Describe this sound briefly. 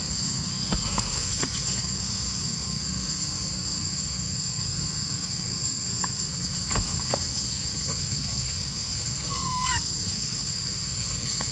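Outdoor ambience of insects droning steadily at two high pitches.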